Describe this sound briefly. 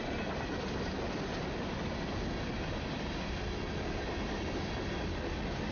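Empty coal hopper cars of a freight train rolling steadily past on the rails, a loud continuous running noise of wheels on track.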